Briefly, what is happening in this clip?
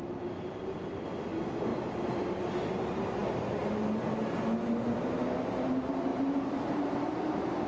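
JNR 103 series electric train pulling out and accelerating past.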